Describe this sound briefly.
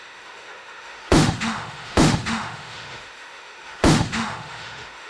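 Gunshots.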